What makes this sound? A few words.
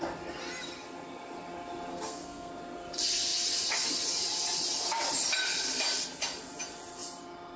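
air jet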